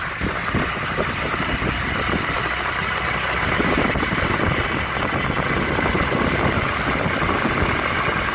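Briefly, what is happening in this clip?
Steady engine and road noise of a moving vehicle, heard from on board, with a faint steady high whine.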